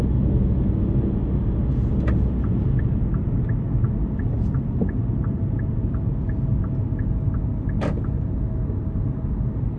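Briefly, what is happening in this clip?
Hyundai Kona Hybrid driving, with a steady low rumble of road and drivetrain noise. A faint, regular light ticking runs through the quieter first part.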